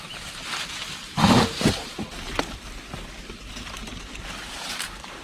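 Mountain bike tyres rolling and crunching over dry fallen leaves and dirt on a steep climb, with scattered small clicks and a short louder noise about one and a half seconds in.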